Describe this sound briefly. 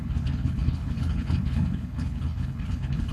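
1995 Pontiac Trans Am's LT1 V8 with an aftermarket TPIS camshaft idling steadily at operating temperature, at about 1,000 rpm, its exhaust heard from behind the car.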